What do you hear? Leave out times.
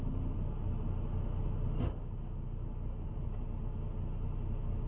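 Car driving in traffic, recorded by a dashcam: steady road and engine noise.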